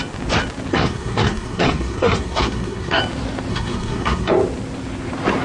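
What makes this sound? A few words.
gun fittings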